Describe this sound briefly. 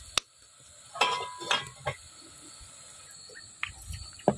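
A wooden spoon knocking and scraping against earthenware bowls and a clay cooking pot, in sharp, irregular clicks and knocks. Crickets chirp steadily behind.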